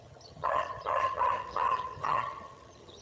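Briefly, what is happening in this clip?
A dog barking in three bouts.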